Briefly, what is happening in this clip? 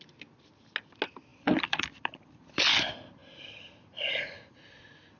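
Clicks and knocks of a phone being handled close to the microphone.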